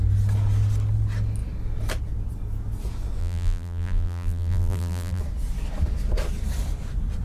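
Cardboard lid of a two-piece box being slid off, then a leather-bound Bible handled and lifted out onto carpet: scratchy rubbing and rustling with a few sharp clicks.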